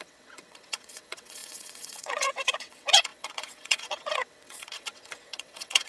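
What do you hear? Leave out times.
Small wrench clicking and scraping on the front-panel BNC connector nuts of an HP 54501A oscilloscope as the nuts are loosened and unscrewed, with loose metal nuts rattling. Many light, irregular metallic clicks.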